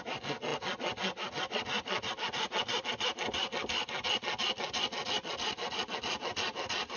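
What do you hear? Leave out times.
Hand saw cutting across a thick green bamboo culm, steady back-and-forth strokes.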